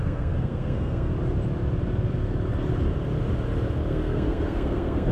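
Motor scooter engine running steadily while riding at low speed, with road noise.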